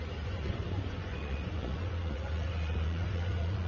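A moving road vehicle's engine and road noise, heard from on board: a steady low drone with a noisy rush above it.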